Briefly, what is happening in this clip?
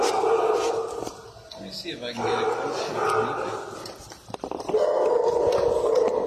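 Shelter dogs barking in their kennels, a near-continuous din with whining and howling notes that rise and fall in pitch.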